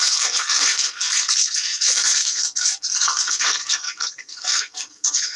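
Thin plastic packaging crinkling and crackling in the hands as a small packet is torn open and unwrapped.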